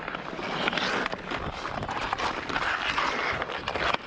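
Hockey skates scraping and gliding over snow-covered outdoor ice in repeated strides, with a few sharp clicks of sticks on the puck.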